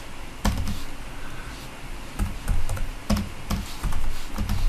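Typing on a computer keyboard: a run of uneven keystrokes, some in quick clusters and some after short pauses.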